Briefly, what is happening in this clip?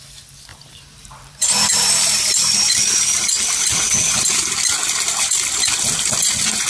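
Bilimbi fruits tipped from a plastic basin into a tub of water with a brief splash.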